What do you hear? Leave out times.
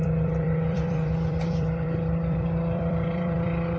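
Steady low machine hum at one fixed pitch, running evenly without changing.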